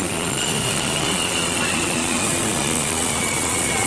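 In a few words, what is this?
truck engine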